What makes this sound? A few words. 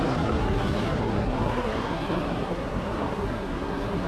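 ocean waves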